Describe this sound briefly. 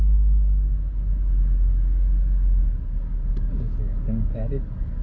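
Car engine and tyre rumble heard inside the cabin as the car moves off.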